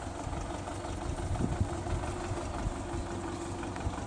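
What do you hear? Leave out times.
Diesel engine of a front-loader tractor running steadily some way off as it drives slowly, a low hum with uneven swells.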